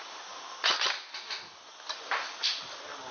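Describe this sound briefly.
Airsoft guns firing.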